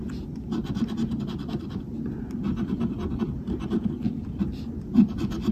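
A coin scraping the coating off a scratch-off lottery ticket in quick, repeated strokes.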